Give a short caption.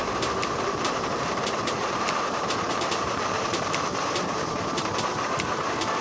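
Motorcycle riding at a steady cruising speed: engine running with wind and road noise rushing over the camera microphone, with light irregular ticks.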